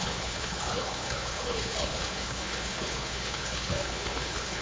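Lamb tibs with onion and tomato frying in a pan: a steady sizzle.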